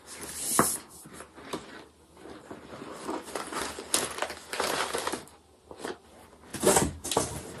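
Rustling and crinkling as a cross-stitch project and its wrappings are handled and sorted, with a sharp click about half a second in and a few louder knocks near the end.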